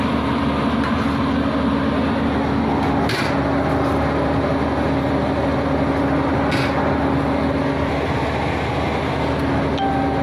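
Steady mechanical hum with a constant rushing noise, as from a running motor or fan, broken by two brief clicks a few seconds apart.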